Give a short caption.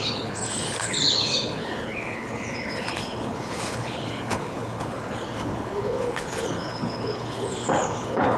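Small songbirds chirping and singing over a steady low hum of distant traffic.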